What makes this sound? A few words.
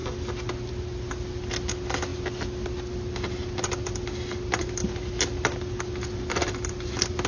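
clicks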